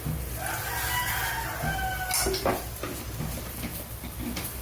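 A rooster crowing once, a single long call of about a second and a half that starts about half a second in. Just after it there is a sharp knock, then a softer one.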